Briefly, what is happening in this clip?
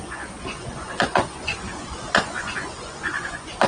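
Computer mouse clicking irregularly, single clicks and quick pairs, as controls are selected and dragged on screen.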